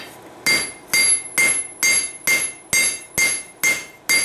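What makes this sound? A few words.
hammer on anvil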